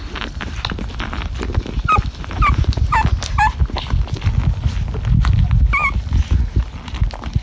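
Rottweiler puppies nursing, with soft suckling and shuffling against the mother and about five short, high-pitched squeaks and whimpers, four in quick succession between about one and a half and three and a half seconds in and one more about five and a half seconds in.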